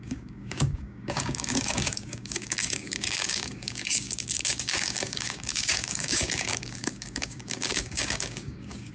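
A Magic: The Gathering booster pack's foil wrapper being torn open and crinkled, a dense irregular crackling that starts about a second in and tails off near the end.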